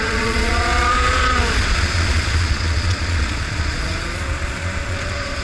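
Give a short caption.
Arctic Cat Firecat F6 snowmobile's two-stroke twin engine running under way, its note rising and falling with the throttle.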